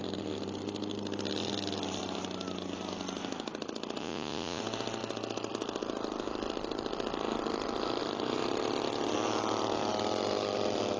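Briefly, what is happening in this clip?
Single engine of a large-scale radio-control model plane running at high power through its takeoff and climb-out.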